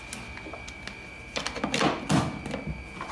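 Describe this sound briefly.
Handling noise from a resin tabletop fountain and its pump cord on a wooden table: scattered clicks and knocks.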